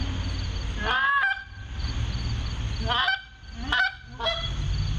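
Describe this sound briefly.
Tim Grounds Pro Super Mag goose call of bird's eye maple wood, blown by mouth to imitate Canada goose honks. A few separate honks come first.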